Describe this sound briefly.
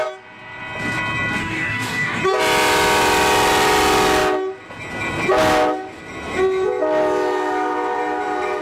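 EMD MRS-1 diesel locomotive approaching with a steady whine.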